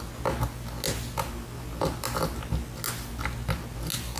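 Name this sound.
lock pick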